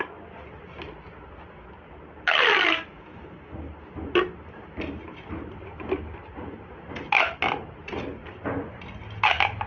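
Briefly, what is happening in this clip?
Plastic pop tubes being stretched and squashed by hand: an irregular run of sharp pops and clicks as the ribbed segments snap open and shut.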